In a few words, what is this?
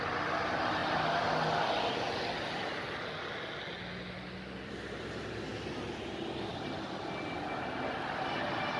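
truck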